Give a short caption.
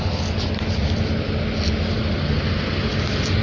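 A steady low mechanical hum with a constant background hiss, and a few faint clicks.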